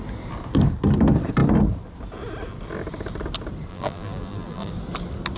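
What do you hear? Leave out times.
Fishing tackle being handled in a plastic sit-on-top kayak.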